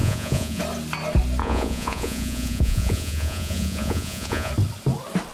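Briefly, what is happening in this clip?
Chopped garlic sizzling and frying in butter and spices in an aluminium pot, with a wooden spoon scraping and knocking against the pot as it is stirred, over a steady low hum.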